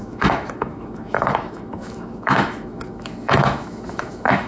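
Bubbles of a round silicone pop-it fidget toy being pressed in one by one, each giving a sharp pop. There are about five pops, roughly one a second, some of them doubled.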